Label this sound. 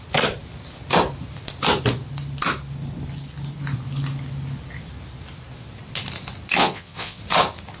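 slime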